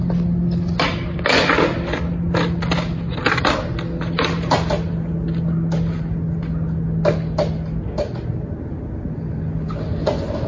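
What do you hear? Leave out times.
Skateboard on concrete.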